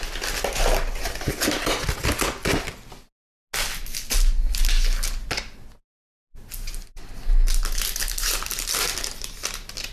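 Trading-card pack wrappers crinkling and tearing as hockey card packs are opened by hand, with many sharp crackles. The sound drops to dead silence three times, the last near the end.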